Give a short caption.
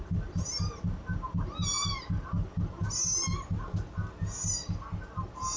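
A kitten mewing over and over, played back from a video.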